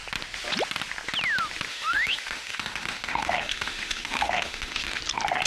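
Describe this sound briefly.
Popcorn popping rapidly, a dense crackle of many sharp pops in quick succession.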